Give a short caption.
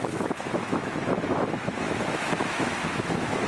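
Strong wind buffeting the microphone over waves breaking and washing against shoreline rocks.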